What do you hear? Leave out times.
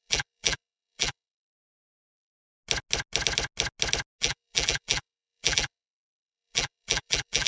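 Computer keyboard being typed on.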